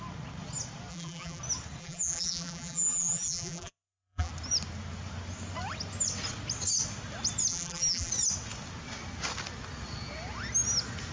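Small birds chirping: short, high-pitched chirps, most falling in pitch, coming in quick clusters over a faint low background hum. The sound cuts out completely for a moment about three and a half seconds in.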